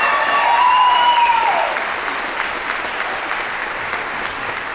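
Audience applauding. A few voices whoop, falling in pitch, over the clapping in the first two seconds, and then it settles into steady clapping.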